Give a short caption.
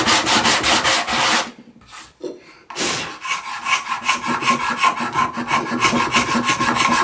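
Hand filing and rubbing on a spalted maple block.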